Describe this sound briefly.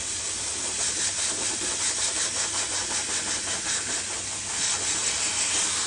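Air-fed spray gun spraying contact adhesive.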